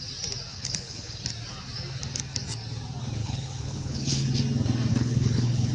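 A low engine hum that grows louder about four seconds in, with a few faint clicks.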